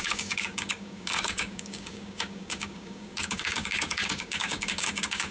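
Computer keyboard typing: fast runs of key clicks as numbers are keyed into spreadsheet cells, thinning to a few scattered clicks for a second or two in the middle before a second quick run.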